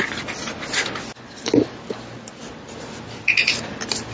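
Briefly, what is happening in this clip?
Hands unpacking a parcel: a few light taps and knocks of a book and a cardboard box on a tabletop.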